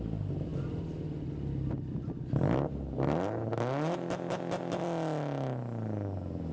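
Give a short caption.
2011 Subaru WRX STI's turbocharged flat-four idling through an Invidia catless downpipe and N1 non-resonated exhaust, free-revved while parked.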